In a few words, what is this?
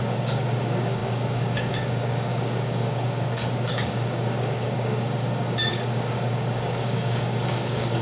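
spatula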